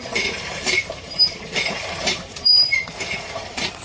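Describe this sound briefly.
Hands pressing and patting wet clay onto a clay stove's rim.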